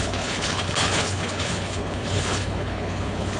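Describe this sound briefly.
Plastic bags rustling and crinkling in irregular short bursts as items are handled and pulled out of a suitcase, over a steady low hum.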